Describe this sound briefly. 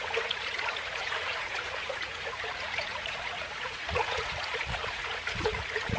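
Fast, muddy creek water rushing and burbling over rocks, a steady hiss with a fine crackle, the stream running high and swift after days of rain.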